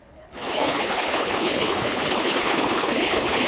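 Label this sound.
creek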